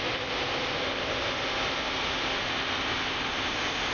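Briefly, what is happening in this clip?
A steady, fairly loud hiss of noise, like static on an audio line.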